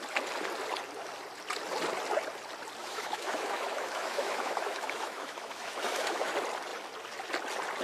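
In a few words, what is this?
water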